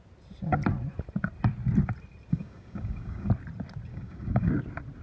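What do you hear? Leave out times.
Pureed bean liquid sloshing and splashing in a pot as it is poured and swirled, with irregular knocks and clicks of a bowl or utensil against the pot.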